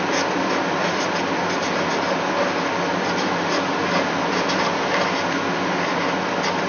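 Pen writing, short scratchy strokes coming irregularly over a steady hiss.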